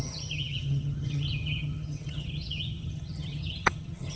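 A bird repeats a short chirping phrase about once a second over a low steady rumble. About four seconds in there is a single sharp tap of a putter striking a golf ball.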